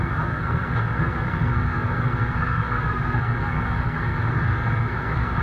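Iveco fire truck's engine running steadily to drive its fire pump, which feeds a hose throwing a water jet. A low, even drone with a constant hum.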